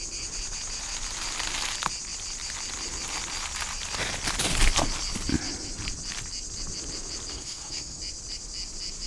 quarry, Marušići, Croatia - void voices - oak grove - high summer
hot afternoon, cicadas, rabbit, high grass, dry leaves, distant thunder